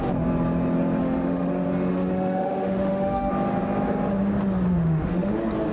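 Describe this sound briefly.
Racing car engine heard from inside the cabin, driven hard under load.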